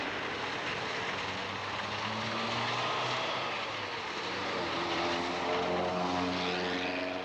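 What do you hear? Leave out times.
An engine running, its pitch shifting up and down a few times, over a steady rushing noise.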